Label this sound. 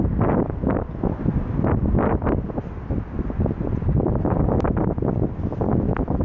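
bicycle ride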